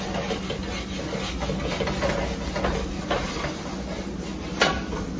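Spatula scraping and stirring flour and pan drippings in a nonstick pan as a roux browns: faint, irregular scratching with light ticks, and a sharper knock about four and a half seconds in.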